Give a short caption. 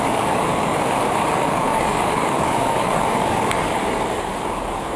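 Southern electric multiple unit running past along the platform.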